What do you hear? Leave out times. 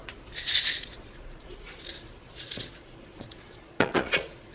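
Espresso preparation: clinks and knocks of a glass bean jar, metal portafilter and milk pitcher.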